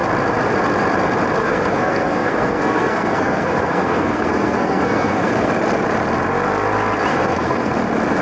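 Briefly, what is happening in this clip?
Vintage 1969 Polaris Mustang snowmobile's JLO 372 two-stroke engine running steadily under way, its pitch wavering up and down with the throttle.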